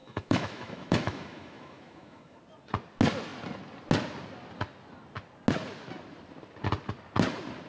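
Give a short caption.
Aerial firework shells bursting: a string of sharp bangs at uneven intervals, about seven loud ones with a few smaller pops between, each trailing off in an echo.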